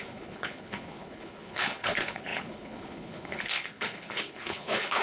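Clear plastic bags of RC buggy kit parts being handled: the bags crinkle and crackle, with light clicks of the plastic parts inside, in a few short clusters, the loudest about four and a half seconds in.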